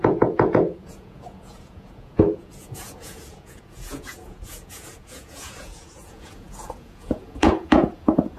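Gloved hands handling a sneaker. A quick run of light knocks and taps comes in the first second, a single knock about two and a half seconds in, soft rubbing between, and two louder knocks near the end.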